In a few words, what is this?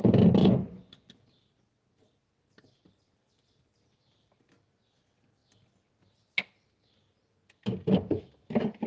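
handling noise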